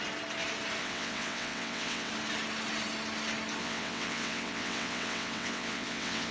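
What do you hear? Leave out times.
A fully automatic horizontal hydraulic baler for waste cardboard running: steady machine noise with a constant hum from its hydraulic power unit.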